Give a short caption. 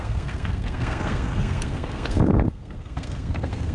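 Wind buffeting the helmet-mounted action camera's microphone on a fast mountain bike descent, mixed with the tyres crunching and rattling over a loose, dusty gravel trail. The noise is steady and heavy in the low end.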